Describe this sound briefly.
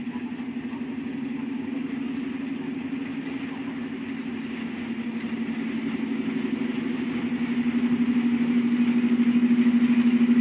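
An SM42 diesel shunting locomotive's engine runs steadily as the locomotive slowly hauls a train of passenger coaches past.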